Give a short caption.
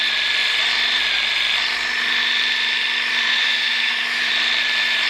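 A few scattered knocks and handling clicks.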